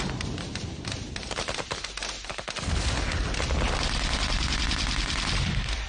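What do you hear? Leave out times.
Battle gunfire: scattered single shots.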